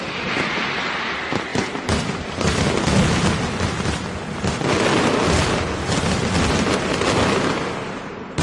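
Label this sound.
fireworks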